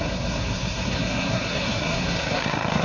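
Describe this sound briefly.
Air ambulance helicopter running with its rotor turning.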